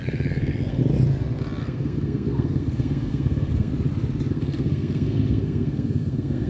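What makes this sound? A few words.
dirt bike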